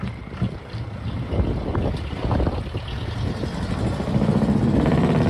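Small flatbed truck's engine pulling away and accelerating. It grows louder and is loudest near the end as the truck drives close past.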